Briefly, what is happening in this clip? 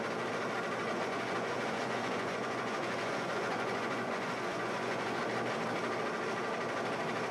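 Giddings & Lewis horizontal boring mill running steadily, a continuous machine hum with a steady gear whine, while its spindle head carries a dial indicator along a machined face.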